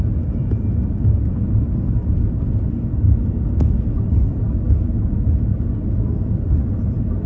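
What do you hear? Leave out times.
Airbus A330 cabin noise while the airliner rolls along the runway after touchdown: a steady, deep rumble of engines and wheels.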